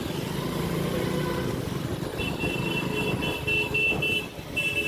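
City street traffic heard from a moving motorcycle: engines running steadily amid the surrounding two-wheelers and cars. From about halfway through, a high-pitched beeping comes and goes in short pulses.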